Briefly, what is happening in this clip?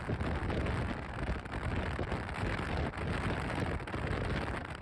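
Wind buffeting the microphone and road noise from a Mercedes-Benz E63 AMG driving at highway speed, a loud steady rush heavy in the low end.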